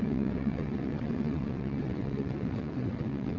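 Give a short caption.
Model train running along the track: a steady rumble of wheels on rails from a rake of MGR coal hopper wagons rolling past.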